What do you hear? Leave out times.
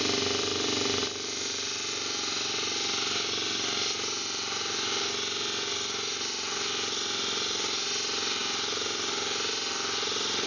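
Homemade belt grinder driven by a bench grinder motor, running with its abrasive belt.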